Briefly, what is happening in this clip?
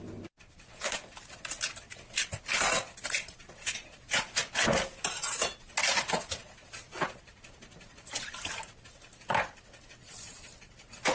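Kitchen handling sounds: a run of sharp knocks and taps from dishes and utensils.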